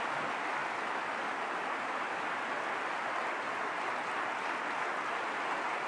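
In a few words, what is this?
applause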